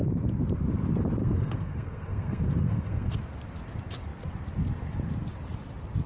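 Low rumble of street traffic, loudest at the start and fading over the first two or three seconds, with scattered light clicks and knocks throughout.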